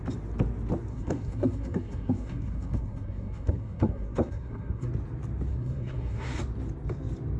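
Hands pressing and spreading bread dough out on a floured metal baking pan, with irregular light taps about one or two a second as the fingers push down, over a low steady hum.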